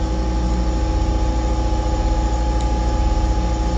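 Steady low electrical hum, like mains hum, with a few faint steady higher tones over it.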